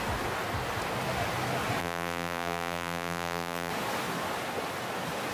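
Ocean surf washing on the shore, a steady wash of noise with no single wave standing out.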